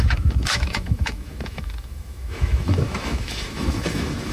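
Small hunting vehicle jolting over rough ground: a run of sharp rattles and knocks over a low rumble for the first second or so, then it goes much quieter, leaving only a faint low rumble.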